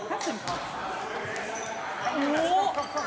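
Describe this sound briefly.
A football being kicked and bouncing on a sports-hall floor, with repeated knocks that echo in the large hall. Young players' and onlookers' voices call out over the play.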